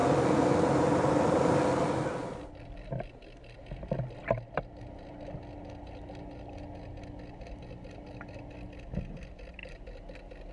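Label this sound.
boat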